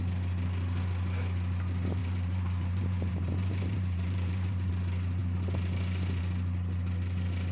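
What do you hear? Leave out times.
Hydraulic pump unit running with a steady low drone while it drives the hydraulic crimping head compressing a connector onto a stranded conductor.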